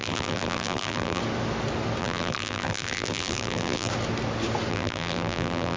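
Hands handling supplies on a work table: rustling with a few sharp knocks, about two and a half seconds in and again near the end, over a steady low hum.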